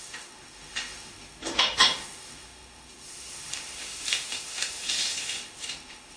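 Marker pen rubbing in short scratchy strokes across a painted card board as letters are coloured in, with a louder stroke about one and a half seconds in and another run of strokes a few seconds later.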